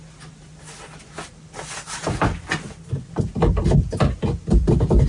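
Rapid, irregular scraping and knocking from a screwdriver and electrical wire being worked in a hole bored through solid wood framing. It starts about one and a half seconds in and grows louder, with heavy knocks near the end.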